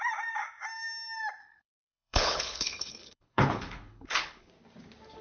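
A rooster crowing a single cock-a-doodle-doo that ends on a long held note. After a short silence comes a loud, sudden crash of shattering glass, followed by two shorter crashes.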